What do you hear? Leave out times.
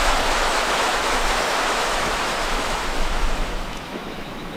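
Firehole River in flood, its high water rushing over rapids, with wind buffeting the microphone.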